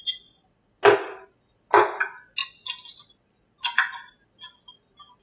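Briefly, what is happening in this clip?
Screwdriver and screws clicking and clinking against the metal of a small Evolution 15GX2 gasoline model-airplane engine as its muffler is screwed on: scattered light metallic ticks and clinks.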